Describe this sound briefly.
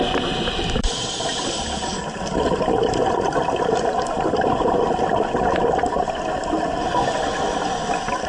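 Scuba diver breathing through a regulator underwater.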